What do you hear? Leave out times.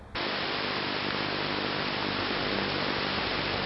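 Loud steady static hiss with a low hum under it, the audio of a grainy analog wireless-camera feed.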